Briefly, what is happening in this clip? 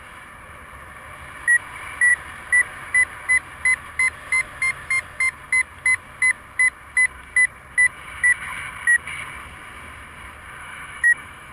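A paragliding variometer beeping, short high beeps that signal the glider is climbing in lift.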